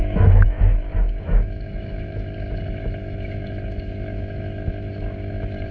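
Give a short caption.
An action camera being handled and lowered into a garden pond, knocking and splashing.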